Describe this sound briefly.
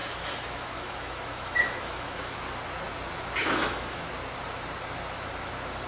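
A series of short, sharp knocks and clanks, about six spread irregularly.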